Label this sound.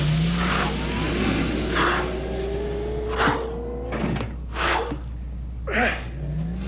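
breathing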